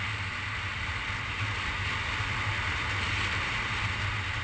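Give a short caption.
Steady road and wind noise from a moving car.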